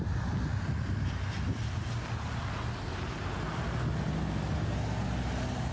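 Steady low drone of a large engine running, with wind noise over the phone's microphone.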